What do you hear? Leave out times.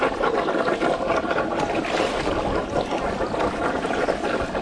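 Muddy water sloshing and splashing as fish are scooped by hand and with a plastic basket from a net, with a steady hum underneath.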